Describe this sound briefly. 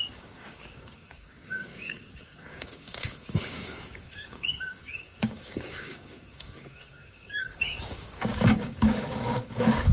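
Night insects trilling in one steady high tone, with short two-note chirps repeating throughout. A few sharp snaps and thumps stand out, from pruning shears cutting dragonfruit and fruit landing in a plastic bucket.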